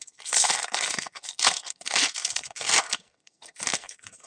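Wrapper of a trading card pack being torn open and crinkled by hand: a dense run of crackling for about three seconds, then one more short crinkle about four seconds in.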